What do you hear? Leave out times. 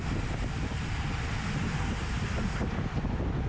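Wind rushing over an action camera's microphone on a bicycle riding at about 25 mph, with a deep, steady rumble of road and tyre noise underneath.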